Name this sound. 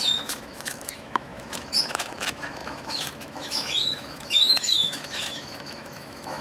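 lovebird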